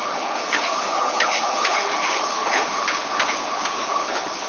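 Kuey teow noodles and bean sprouts sizzling in a large hot wok, a steady hiss, with several sharp metal clinks of a spatula against the wok.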